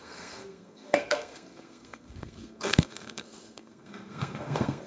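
Rustling handling noise of a handheld phone being moved about, with two sharp knocks: one about a second in and a louder one about three seconds in.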